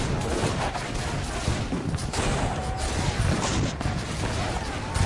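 Dense, continuous gunfire of a staged battle scene, many shots in rapid succession, with a few gliding whistle-like tones in the second half.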